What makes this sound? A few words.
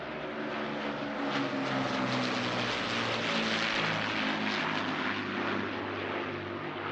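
aircraft engine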